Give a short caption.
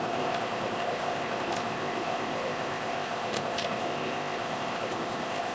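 A steady hum with one clear fixed tone over a hiss, with a few scattered small clicks of a screwdriver working small screws out of a laptop's plastic bottom case.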